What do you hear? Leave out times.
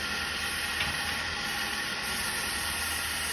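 Power wood lathe running steadily with a constant motor whine, a hand scraping tool cutting the spinning wooden spindle.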